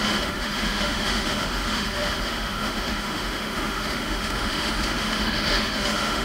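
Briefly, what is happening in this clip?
Motorcycle engine running steadily at cruising speed, with wind and road noise rushing over the microphone.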